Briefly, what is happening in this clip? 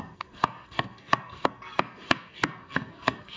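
A kitchen knife chopping zucchini on a wooden cutting board.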